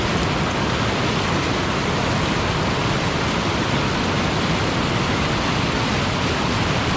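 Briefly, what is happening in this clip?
Mountain river rapids rushing steadily.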